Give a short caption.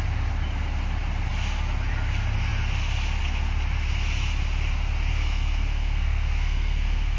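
Deep, steady engine rumble from a large passing ro-ro cargo ship, slowly growing louder as its funnel and stern come level.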